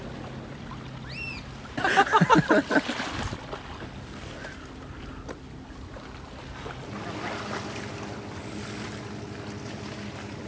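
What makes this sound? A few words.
waves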